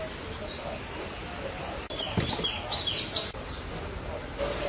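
A bird calling: a quick run of five or six short, falling chirps about halfway through, with fainter chirps near the start. There is a sharp click just before the run.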